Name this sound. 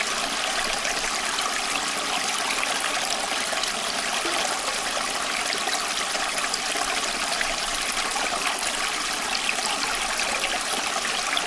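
aquarium water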